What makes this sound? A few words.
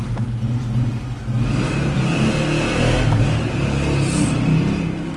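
engine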